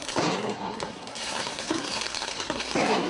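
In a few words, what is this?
fireworks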